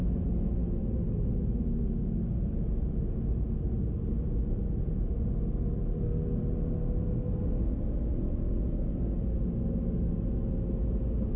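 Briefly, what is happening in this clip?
Onboard sound of a 2014 Suzuki Swift Sport's stock 1.6-litre four-cylinder engine, heard from the cabin over continuous road and wind noise.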